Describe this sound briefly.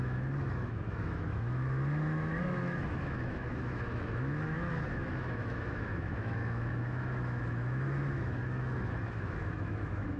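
Snowmobile engine running.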